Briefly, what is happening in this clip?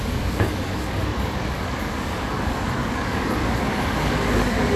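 Steady low rumble of passing vehicles.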